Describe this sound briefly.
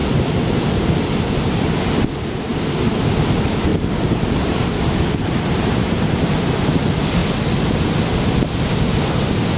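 Pacific Ocean surf breaking over rocks and washing across a rocky shoreline: a continuous rush of white water with no pause.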